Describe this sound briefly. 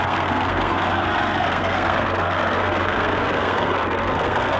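Truck-mounted borewell drilling rig running while it drills a borehole: loud, steady machine noise with a constant low hum underneath.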